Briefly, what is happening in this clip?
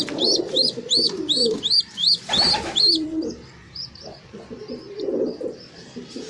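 Pigeon squabs begging.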